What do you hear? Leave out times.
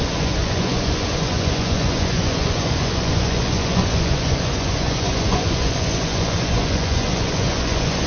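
Steady hiss of a robotic paint-spray booth as its spray guns coat tractor chassis, with a steady low rumble underneath.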